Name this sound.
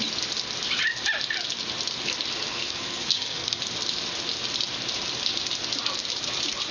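rain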